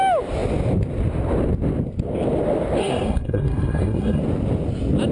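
Wind rushing over the microphone of a camera swinging through the air on a rope jump, with a brief yell that rises and falls in pitch at the start and a voice shouting near the end.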